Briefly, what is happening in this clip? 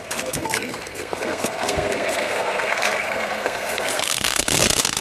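Fireworks going off in a burning fort.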